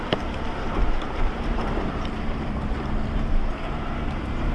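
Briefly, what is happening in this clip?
Lifted Nissan Pathfinder R50's V6 engine running steadily under load while crawling a rocky trail.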